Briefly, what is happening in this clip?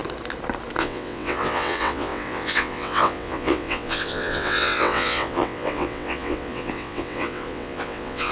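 Close-miked eating of oven-baked rotisserie chicken off the bone by hand: biting and chewing, with frequent sharp crunches and clicks.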